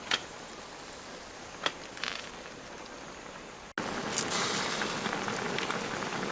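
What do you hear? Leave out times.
A few light clicks and knocks.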